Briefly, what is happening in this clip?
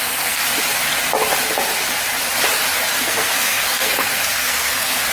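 Water spinach and chicken livers frying in a metal wok, a steady sizzle.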